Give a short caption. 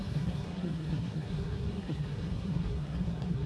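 Steady car-cabin noise while driving in the rain: a low engine and road drone with an even hiss of rain and wet tyres.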